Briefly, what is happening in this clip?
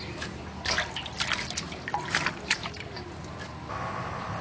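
Leafy greens being washed by hand in a stainless steel bowl of water: swishing, with water trickling and dripping off the leaves as they are lifted out.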